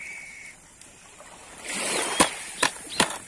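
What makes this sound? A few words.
bite indicator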